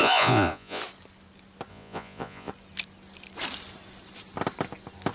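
A man's voice briefly at the start, then scattered light clicks from a spinning rod and reel being handled, with a short swish about three and a half seconds in as the lure is cast out again.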